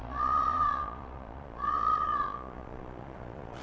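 A bird calling twice, two drawn-out calls each under a second long and about a second and a half apart, over a faint low hum.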